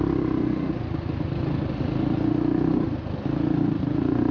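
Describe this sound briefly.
A Trailmaster MB200 mini bike's single-cylinder Predator 212 Hemi engine running under load on a dirt trail ride, the throttle backing off briefly and opening again several times. Rattle and clatter from the bike over the rough dirt track run underneath.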